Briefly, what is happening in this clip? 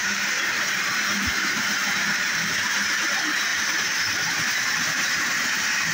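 Battery-powered toy train engine running with a steady whir from its small motor and plastic wheels, hauling four trucks and a brake van along plastic track.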